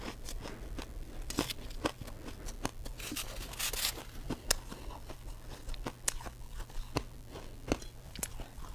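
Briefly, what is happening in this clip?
Close-miked crunching and chewing of crumbly frozen purple ice, in many irregular crackling bites. A low steady hum runs underneath.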